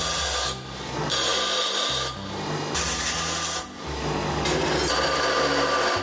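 Bench grinder's stone wheel grinding a small steel bracket, in four bouts of about a second each as the piece is pressed to the wheel and lifted off between passes.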